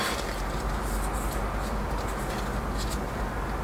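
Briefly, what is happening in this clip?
Paper rustling and handling noise as a kraft-covered traveler's notebook is lifted and its cover and pages are leafed through.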